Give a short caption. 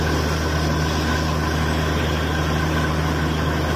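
Borewell drilling rig's engine running steadily with water and air blowing out of the borehole.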